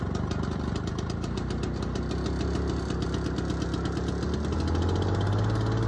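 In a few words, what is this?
lawn mower engine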